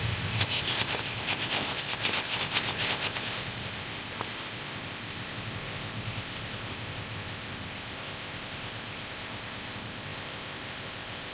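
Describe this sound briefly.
A few knife strokes shave a wooden feather stick.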